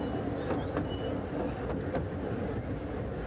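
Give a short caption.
A 12¼-inch gauge miniature steam railway train running along the track: a steady rumble from the wheels with irregular clicks over the rails.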